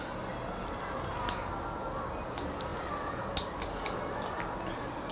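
A few short, sharp clicks, the two loudest about one and a half and three and a half seconds in: a small cutter snipping off the excess of twisted nylon fishing line on a feeder rig.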